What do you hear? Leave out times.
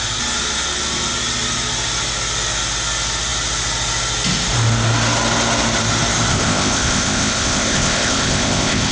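Milk-house equipment by a bulk milk tank running steadily: a mechanical hum with a high, steady whine.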